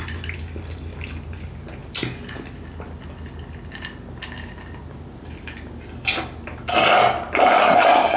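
Drink sipped through a straw from a plastic cup of ice: mostly quiet with a single click about two seconds in, then two loud slurps with rattling near the end, lasting about a second and a half.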